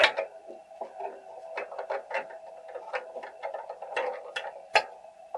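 Irregular light clicks and knocks, several a second at times, over a steady mid-pitched hum, with sharper knocks about a third of half a second in, about four and a half seconds in and one near the end.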